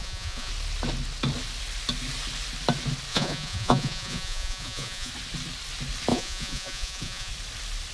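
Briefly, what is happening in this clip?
Dried shrimp and minced pork sizzling in oil in a steel wok while a metal spatula stirs and scrapes them, with sharp clinks of the spatula against the wok.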